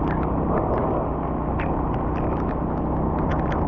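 Steady road noise from a vehicle travelling on a rain-wet highway: a low engine hum under tyre and wind rumble, with many short ticks scattered throughout.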